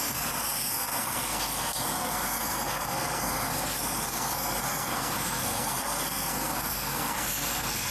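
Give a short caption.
Gas torch flame hissing steadily while brazing carbide teeth onto an earth auger blade with brass filler rod.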